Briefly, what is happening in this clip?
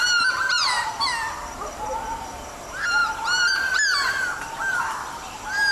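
Morning chorus of many birds calling over one another.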